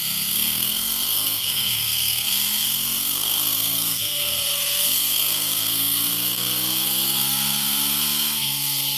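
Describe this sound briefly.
Ducati Scrambler 800's air-cooled L-twin engine running through a MIVV Ghibli slip-on exhaust, its note rising and falling over and over as it is revved and eased off.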